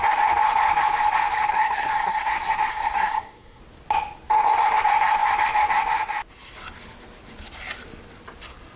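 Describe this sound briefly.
Valve being lapped into its seat in a 1973 Honda CL125 cylinder head: lapping compound grinding between the valve face and the seat as the suction-cup lapping stick is spun back and forth between the palms.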